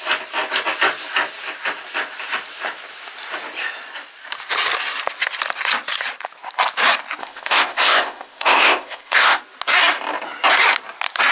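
Irregular rubbing and scraping strokes, faint at first and louder and sharper from about four and a half seconds in.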